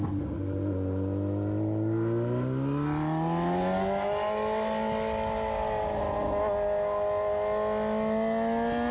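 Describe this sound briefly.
Kawasaki Z900's inline-four engine running through aftermarket headers and a bare pipe with no muffler, loud and unmuffled. The revs fall steadily.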